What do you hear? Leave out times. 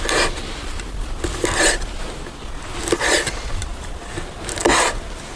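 Cleaver slicing through grilled lamb testicles on a wooden chopping board.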